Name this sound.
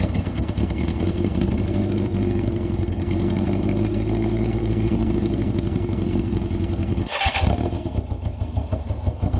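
motorcycle engine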